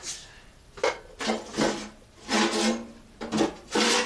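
Household items being handled and moved around: several short scrapes and knocks, a couple of them with a brief ringing tone.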